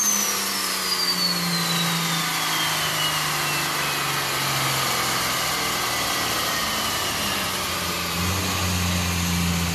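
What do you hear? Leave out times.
Modified turbo-diesel Dodge pickups making pulls on a chassis dyno, the engine revs climbing in pitch under full load.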